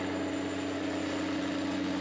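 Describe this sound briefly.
Case IH 535 Quadtrac tractor's diesel engine working under load as it pulls a 40-foot Great Plains 4000 TC Turbo-Chopper through the soil, a steady engine hum with a thin high whine. It grows steadily louder as the tractor comes closer.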